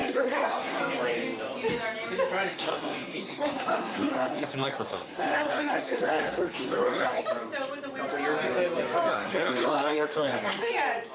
neoscenes: old friends, barbeque, Boulder
CO, USA, 25 April 2008